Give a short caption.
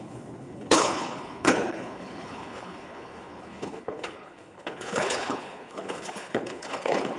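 Hand work at a car's bare front wheel arch, with no power tools.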